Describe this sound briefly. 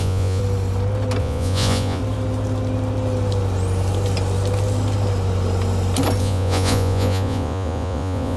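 Case backhoe's diesel engine running steadily under load, a low hum with a slightly wavering whine on top, as the rear backhoe bucket digs into brush and ground.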